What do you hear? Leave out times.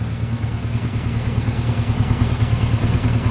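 BMW R1200GS Adventure's flat-twin boxer engine idling.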